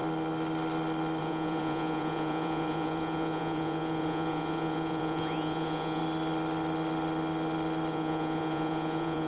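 Steady electrical hum on the cockpit intercom audio feed, made of several fixed tones, with a faint brief rising whine about five and a half seconds in.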